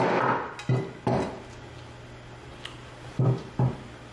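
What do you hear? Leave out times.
King crab leg shells being cracked and snapped open.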